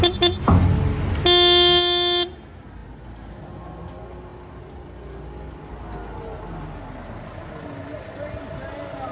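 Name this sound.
tractor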